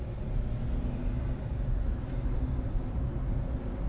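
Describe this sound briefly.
Low, steady road and engine rumble inside a moving car's cabin.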